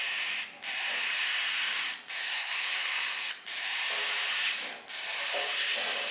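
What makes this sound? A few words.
cockatiel chick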